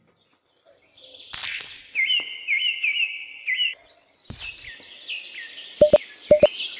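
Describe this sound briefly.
Birds chirping: short chirps and a phrase of repeated high chirps.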